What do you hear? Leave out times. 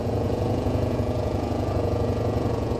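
Four-wheeler ATV engine idling steadily.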